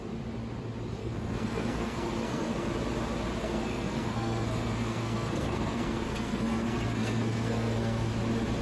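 New York City subway train running in the station: a steady rumble with a low hum that grows louder about one and a half seconds in and keeps building.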